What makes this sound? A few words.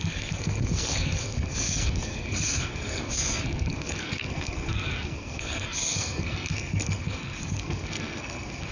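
wind noise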